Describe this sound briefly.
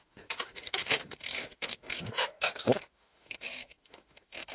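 Hand ratchet wrench clicking in quick, uneven strokes while tightening a bolt on a steel front mounting bracket, with scrapes and knocks of the tool against the metal and short pauses between bursts. The bolt is a hard one to reach and turn.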